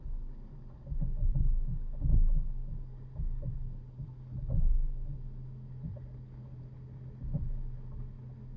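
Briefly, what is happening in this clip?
Small waves slapping and knocking against a kayak's plastic hull in uneven low bumps, over a steady low hum.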